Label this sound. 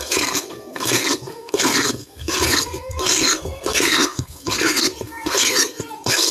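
batter stirring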